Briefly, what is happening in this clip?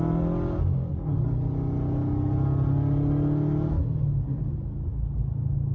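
Subaru EJ20X 2.0-litre turbocharged flat-four in a 2011 WRX, heard from inside the cabin while driving through a single-exit Tomei exhaust.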